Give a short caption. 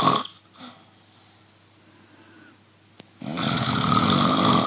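A sleeping person snoring.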